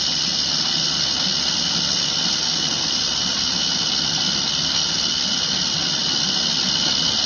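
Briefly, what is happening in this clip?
Gas-fired live-steam boiler of a Regner tram power unit hissing steadily and high-pitched, from its burner and escaping steam.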